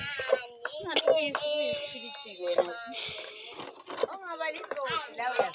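People talking, a child's voice among them, over a wooden pestle pounding soft monkey-orange (umgwadi) pulp in a wooden mortar, with a few dull thuds.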